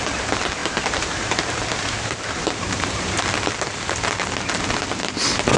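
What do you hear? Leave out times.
Heavy rain falling, a dense patter of many individual drops striking close by.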